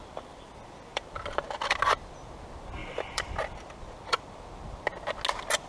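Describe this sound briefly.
Knife blade cutting around the top of an aluminium drink can, the back of the blade pushed along from a poked hole to tear the lid off: a run of irregular sharp clicks and short metallic scrapes.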